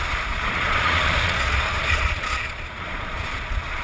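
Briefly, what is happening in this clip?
Skis hissing and scraping over packed snow on a downhill run.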